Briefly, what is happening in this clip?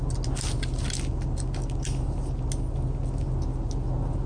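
Light scattered clicks and taps of small diecast toy car parts being handled and fitted together by hand, over a steady low hum.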